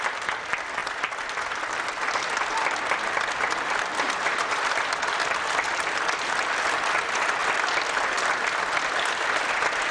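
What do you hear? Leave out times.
Audience applauding steadily in a concert hall.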